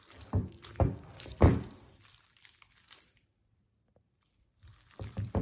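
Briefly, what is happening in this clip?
Hands stretching, squeezing and kneading a large mass of thick slime, making sticky wet clicks and pops in quick clusters with short pauses between them.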